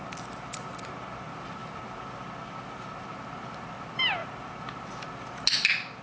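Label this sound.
parrot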